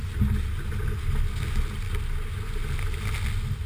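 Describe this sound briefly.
Car driving along a wet, muddy lane, heard from a camera mounted on the outside of the car: a steady low rumble of wind buffeting the microphone over tyre and road noise.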